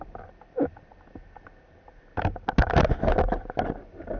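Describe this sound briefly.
Underwater knocks and clunks from a spearfisher's gear during a breath-hold dive.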